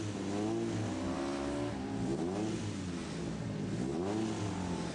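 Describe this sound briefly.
Competition slalom car's engine revving up and down over and over as the car weaves between the gates.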